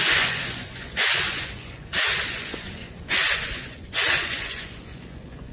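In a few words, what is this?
leaves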